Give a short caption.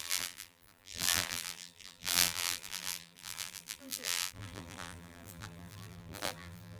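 Someone jumping on a backyard trampoline.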